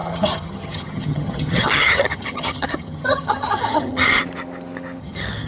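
A small dog barking a few times, with short higher yips in between.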